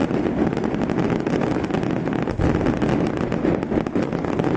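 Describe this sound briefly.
Daytime fireworks display: a dense, continuous barrage of crackling bangs.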